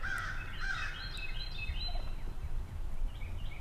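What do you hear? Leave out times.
Eastern wild turkeys gobbling again and again, several rattling gobbles close together and overlapping, with series of lower repeated notes in between.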